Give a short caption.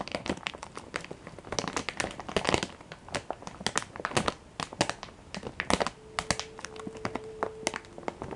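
Crinkly plastic biscuit packet being crumpled and handled, a dense, continuous run of crackling rustles.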